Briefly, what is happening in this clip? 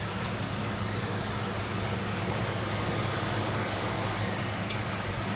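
Steady hum and rush of an environmental chamber's air-circulation fans. A few faint light clicks come through as the fittings and tubing inside are handled.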